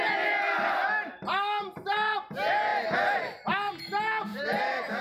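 A crowd of marchers chanting loudly in unison, the same short phrases shouted over and over, cutting off abruptly just before the end.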